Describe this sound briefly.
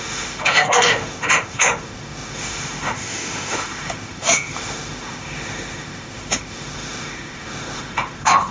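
Irregular sharp clicks and short scratchy strokes from marking out an ash bowl on a stopped lathe: a pencil drawn along the tool rest across the rim while the bowl is stepped round on the lathe's 24-position indexing plate.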